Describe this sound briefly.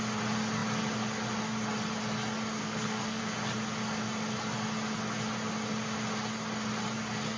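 Countertop blender mixing crepe batter of milk, eggs, flour and melted butter. It is pulsed in a quick series of short bursts, and there are a few knocks.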